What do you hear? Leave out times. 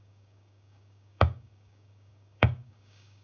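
A small ceramic tile knocked down against the cup it rests on: two faint knocks.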